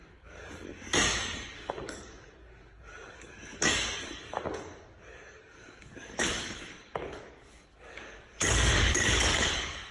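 A barbell loaded with 10 kg rubber bumper plates hits the rubber gym floor once per rep, three times about two and a half seconds apart. About eight and a half seconds in it lands with a louder, heavier crash and bounces a few times.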